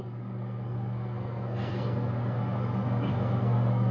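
Microwave oven running: a steady electrical hum and fan noise, growing slowly louder, while vinegar water boils inside an Angry Mama steam cleaner. A brief hiss comes about two seconds in.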